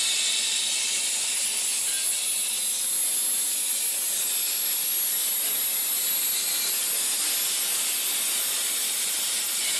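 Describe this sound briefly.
CNC air plasma torch cutting through metal plate: a loud, steady hiss with a thin high whine over it, starting abruptly as the arc strikes.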